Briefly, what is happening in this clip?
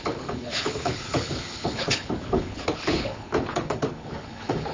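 Class 50 steam locomotive 50 3648-8 rolling slowly, its rods and wheels clanking, with steam hissing from the cylinder drain cocks.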